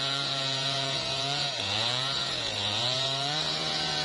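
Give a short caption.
Maestro mini chainsaw cutting into a teak trunk.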